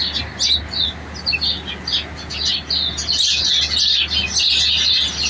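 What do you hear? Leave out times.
Many small birds chirping and twittering at once, a dense, high, continuous chatter.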